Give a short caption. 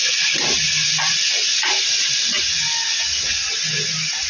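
Chicken and onions sizzling as they fry in a nonstick pot, with a spatula knocking and scraping against the pot as they are stirred.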